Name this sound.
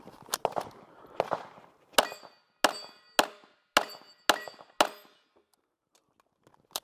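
pistol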